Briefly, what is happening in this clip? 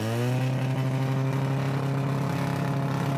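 Naturally aspirated Mazda 13B rotary engine in a Volkswagen Beetle drag car, blipped hard several times, each rev falling quickly away.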